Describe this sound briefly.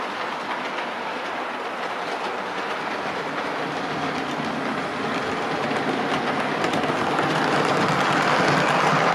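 H0-scale model train, a Mehano SNCF CC70000 locomotive hauling Jouef passenger coaches, running on layout track: a steady rolling clatter of wheels on the rails.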